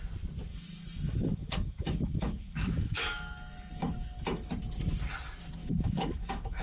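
A steel pry bar knocking and scraping against the truck's frame while levering a press-fit rubber bump stop out of its mount, a run of irregular clanks. One strike about two and a half seconds in rings on with a metallic tone for about a second.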